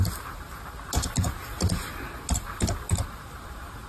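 Laptop keyboard keys being typed, about seven separate keystrokes at an uneven pace, entering a file name; the keystrokes stop about three seconds in.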